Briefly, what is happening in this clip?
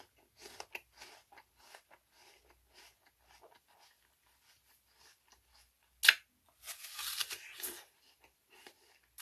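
A raw apple being bitten and chewed.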